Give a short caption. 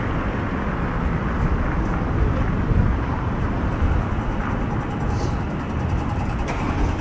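City street traffic.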